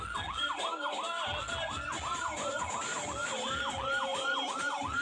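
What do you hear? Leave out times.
Vehicle siren in a fast yelp.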